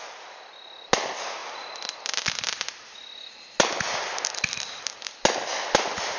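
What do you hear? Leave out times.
Aerial fireworks going off in rapid succession.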